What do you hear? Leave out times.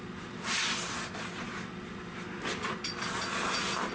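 Vinyl upholstery sheet and a metal dashboard panel being handled on a workbench: rustling, rubbing and light scraping, with a few louder brushes, over a steady low hum. The sound cuts in after a moment of silence.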